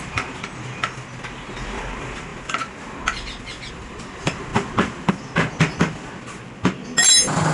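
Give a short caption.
Light metal clinks and ticks from a wire-spoked wheel being handled and trued on a tyre stand.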